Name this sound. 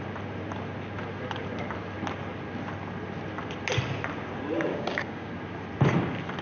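table tennis ball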